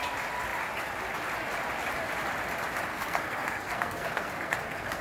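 Large ballpark crowd applauding, a dense steady clapping.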